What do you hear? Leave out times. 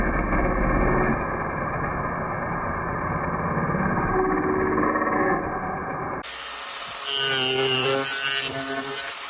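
Angle grinder fitted with a chainsaw-chain wood-carving disc, running and cutting notches into a wooden board. The motor note rises and falls as the chain bites into the wood.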